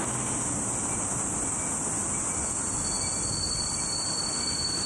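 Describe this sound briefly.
Steady outdoor background noise: a dense rushing sound under a constant shrill high band.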